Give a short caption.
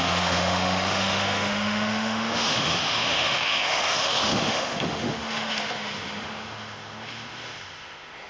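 Race car engine revving up and down through gear changes as the car approaches, passes close and pulls away on a loose dirt track.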